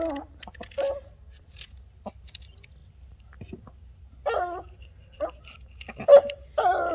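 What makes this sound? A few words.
chicken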